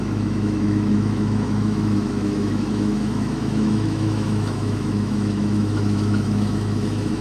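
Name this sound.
engine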